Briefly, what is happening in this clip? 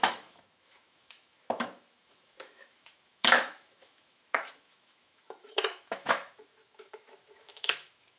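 Small bar clamps and spring clamps being released from a glued wooden box and set down on a workbench: a dozen or so sharp metal clicks and clatters with short pauses between them.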